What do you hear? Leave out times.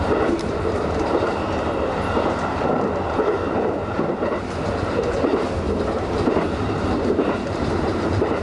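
HB-E300 series hybrid railcar of the Resort Asunaro train running steadily along the track, with a constant low hum under the running noise.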